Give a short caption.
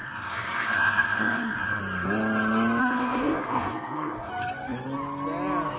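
A car drifting: its engine revving hard.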